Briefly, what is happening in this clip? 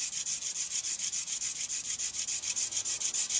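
Hand-drill friction fire: a blue vervain spindle twisting back and forth in a cedar hearth board, a fast, even rubbing rasp of wood on wood.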